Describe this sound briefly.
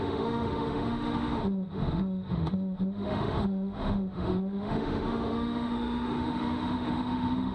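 Rally car engine heard from inside the cabin, held at high revs at full speed on a snowy stage. It dips briefly and changes pitch several times as the driver lifts off and changes gear.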